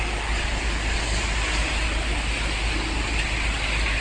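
Wind buffeting the microphone with a steady low rumble, over a constant wash of street traffic.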